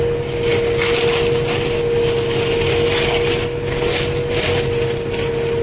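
Plastic cling film crackling as it is peeled off a glass bowl of risen dough, with a sharper crinkle about four and a half seconds in. A faint steady tone hums underneath.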